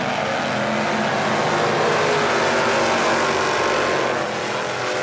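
Dirt-track stock car engines running as the cars race around the oval. The sound builds to a peak about two and a half to three and a half seconds in as cars pass, then drops off near the end.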